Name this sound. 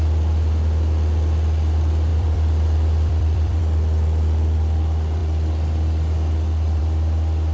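airplane engine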